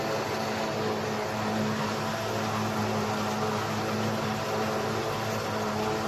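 Hürlimann H-488-T tractor's diesel engine running steadily under load, driving a Mengele 290 forage harvester that chops maize and blows it into a trailer: a steady engine hum under the rushing of the chopper and blower, heard from the tractor cab.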